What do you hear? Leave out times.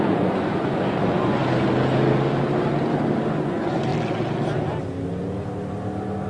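Race car engines running at low speed under caution.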